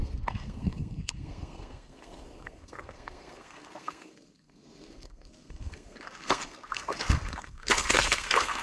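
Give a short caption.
Hooked northern pike splashing and thrashing at the surface as it is reeled in to the shoreline.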